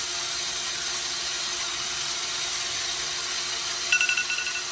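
Pump motor of an RO membrane cleaning machine running steadily as it circulates cleaning chemical through the membrane. About four seconds in, a quick run of short high beeps, the signal that the 15-minute cleaning cycle is finished.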